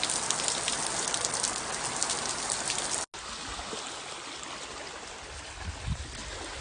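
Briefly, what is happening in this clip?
Steady heavy rain falling on a tiled courtyard, with many separate drop hits.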